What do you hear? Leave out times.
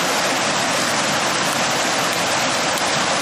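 Fast mountain stream rushing and splashing over rocks close by, a loud, steady rush of water.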